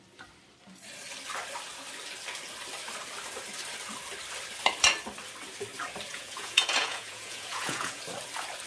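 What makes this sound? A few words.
water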